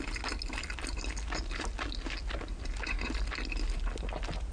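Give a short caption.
Close-miked chewing of sweet-sauced Korean fried chicken (yangnyeom chicken) with rice: a steady run of wet crunches and mouth clicks.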